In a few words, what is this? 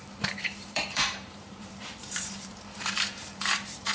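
pepper mill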